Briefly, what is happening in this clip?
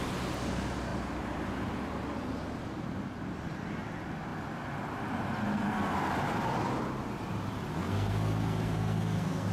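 Kawasaki Zephyr 1100's air-cooled inline-four with a Kerker aftermarket exhaust accelerating away.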